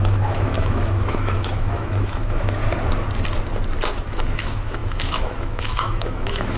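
Close-miked chewing of a sachima bar, soft mouth sounds broken by scattered sharp crunches. The loudest crunch comes about three and a half seconds in and another about five and a half seconds in.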